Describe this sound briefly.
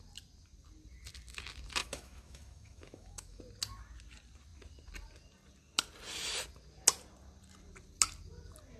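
Close-miked chewing and biting of corn: moist chewing with sharp crunching clicks, and four longer rushing sounds spaced through it.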